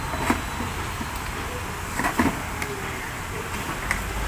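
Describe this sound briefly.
Plastic parts being handled: scattered light clicks and knocks as black irrigation tubing is threaded through the holes of a plastic planter lid and the lid is settled on its tank, over a steady low hum.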